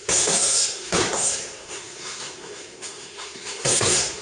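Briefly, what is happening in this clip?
Strikes landing on a freestanding punching bag: four heavy thuds at uneven spacing, with quieter shuffling between.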